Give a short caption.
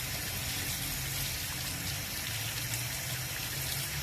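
Water running steadily from a tap into a tiled sink, splashing over cassava roots as hands rub and rinse them.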